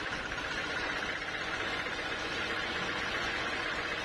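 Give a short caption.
Band sawmill's engine running steadily without load, with a few brief knocks.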